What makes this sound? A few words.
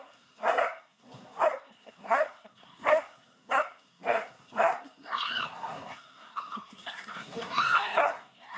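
dog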